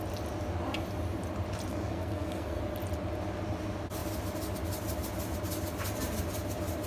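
Salt shaken from a plastic shaker onto raw chicken: a quick run of fine ticks starting a little past halfway, over a steady low hum.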